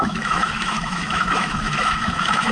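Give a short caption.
Water lapping and sloshing against the hull of a small boat at sea, with small knocks of the hull and gear and wind on the microphone, over a steady faint hum.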